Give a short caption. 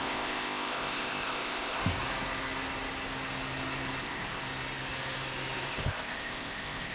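Steady, fairly quiet hum and hiss of room tone, with two faint, brief knocks.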